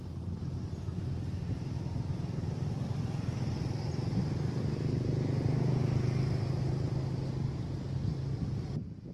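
A motor vehicle engine running nearby, a steady low hum that swells toward the middle, then cuts out abruptly near the end.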